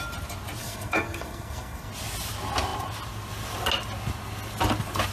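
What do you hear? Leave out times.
Several light, separate metallic clicks and taps from new brake pads being seated in the rear caliper bracket's clips and from brake parts being handled.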